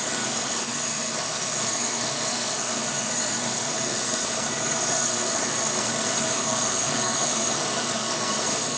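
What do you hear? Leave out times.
Shop vacuum running steadily with a high whine, its hose in the dryer's lint-trap opening sucking out lint.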